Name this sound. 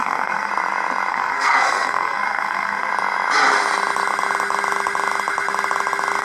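model locomotive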